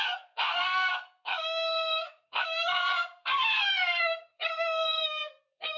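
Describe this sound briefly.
Dog crying out while being bathed in a sink, so loud.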